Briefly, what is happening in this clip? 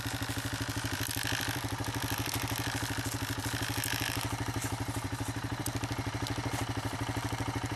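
A small vehicle engine running at a steady speed.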